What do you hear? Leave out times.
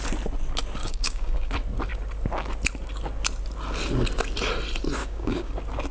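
Close-miked biting and chewing of a crisp fried pastry with a soft filling: many sharp crunches and crackles with mouth sounds, over a steady low hum.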